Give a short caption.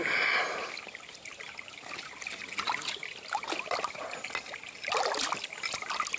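Creek water splashing and trickling as a freshly dug double-sided axe head is scrubbed clean by hand under the water.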